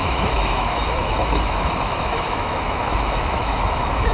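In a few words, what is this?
clapping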